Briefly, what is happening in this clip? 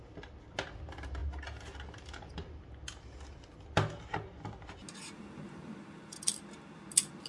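Irregular plastic clicks and knocks as a plastic alarm clock is handled and taken apart: a screwdriver working at its screws and the housing being pried open.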